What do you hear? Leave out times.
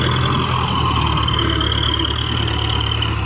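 Ford 6610 tractor's four-cylinder diesel engine running steadily under load while pulling an implement through dry, hard soil, with a high wavering tone above the engine.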